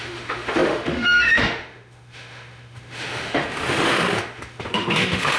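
Cardboard shipping box and its packing being opened and handled: irregular rustling and scraping of cardboard and packaging.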